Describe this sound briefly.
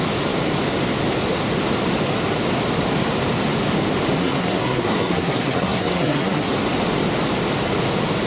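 Horseshoe Falls at Niagara: the steady, unbroken rush of the falling water, a deep, even noise without let-up.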